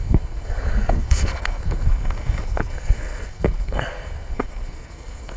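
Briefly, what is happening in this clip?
A person breathing hard while walking uphill.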